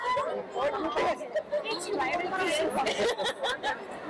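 Only speech: several people chatting at once, close by.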